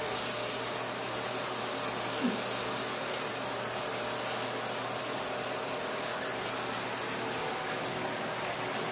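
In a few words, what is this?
aerosol spray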